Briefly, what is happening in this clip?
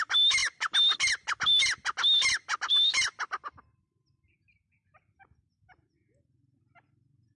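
Grey francolin calling.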